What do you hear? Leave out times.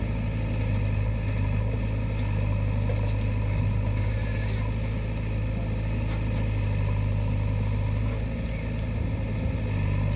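JCB 3DX backhoe loader's diesel engine running steadily as the backhoe arm digs, with a couple of sharp knocks.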